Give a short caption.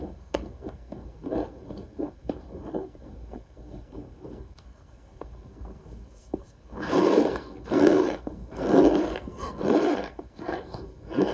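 A person chewing mouthfuls of dry cornstarch.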